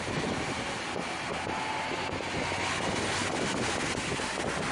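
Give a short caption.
Citroën C4 Grand Picasso driving, heard from inside the cabin: a steady rush of road noise with frequent short knocks and clicks.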